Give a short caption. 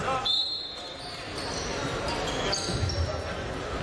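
Basketball hall sound: echoing crowd chatter, a basketball bouncing on the hardwood court, and many short high squeaks of shoes on the floor.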